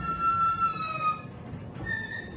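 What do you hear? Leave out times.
JR Kyushu 813 series electric train heard from inside the car while running: a steady rumble broken by several sharp thumps and clatters.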